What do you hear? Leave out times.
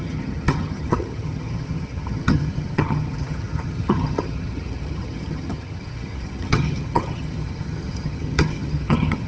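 A netball being thrown against a wall and caught over and over.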